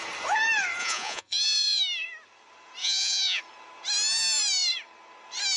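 A short meow over a steady hiss, then, after an abrupt cut, a cat meowing loudly four times about a second apart, each meow rising and then falling in pitch.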